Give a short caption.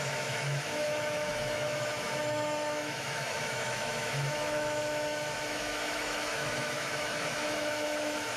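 CNC router cutting a wooden door panel: the spindle runs with a steady whine and rush that never stops.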